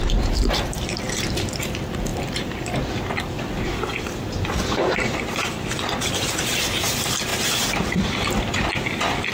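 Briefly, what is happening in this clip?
A person chewing and biting into sauced hot chicken wings close to the microphone.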